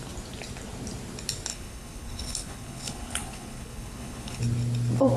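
Small clicks of wooden chopsticks working through a bowl of creamy egg noodles. A low steady hum starts about a second before the end.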